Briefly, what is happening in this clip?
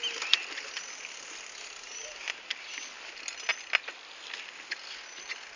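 Bicycle riding over a rough surface: a steady rush of wind and tyre noise.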